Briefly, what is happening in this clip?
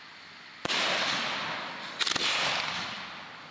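Display fireworks going off in a steady run.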